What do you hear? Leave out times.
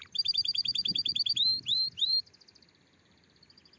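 Domestic canary singing.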